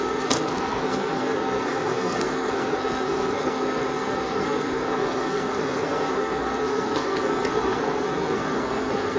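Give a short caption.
Steady hum of an induction cooktop's cooling fan under a pan of simmering coconut milk.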